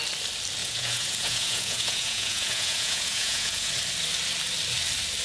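Chicken pieces with onions, green chillies and spices sizzling in hot oil in a non-stick frying pan, stirred with a silicone spatula. The sizzle is steady, with a light knock just after the start and another near the end.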